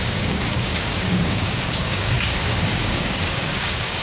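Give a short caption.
Heavy thunderstorm rain falling steadily, with scattered sharper drop hits.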